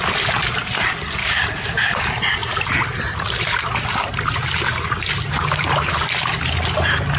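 Water splashing and sloshing in a plastic tub as a small dog thrashes about in it, with irregular splashes throughout and water spilling over the rim.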